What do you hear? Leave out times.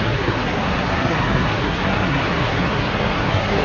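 A waterfall pouring down a rock face.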